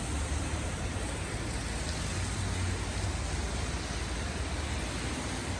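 Steady outdoor city noise: a low, fluctuating rumble and hiss of road traffic, with wind buffeting the microphone.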